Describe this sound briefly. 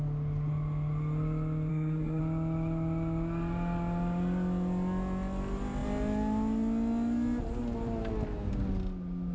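Supercharged Honda K20 four-cylinder engine in a Civic, heard from inside the cabin at full work on a track lap.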